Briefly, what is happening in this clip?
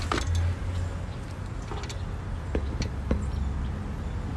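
Steady low outdoor rumble with scattered light clicks and clinks.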